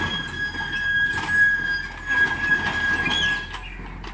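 Mini excavator working its boom and bucket, the bucket pressed into the ground to unload the machine from a tractor trailer: a steady high-pitched squeal from the machine with metal knocks and clanks, stopping shortly before the end.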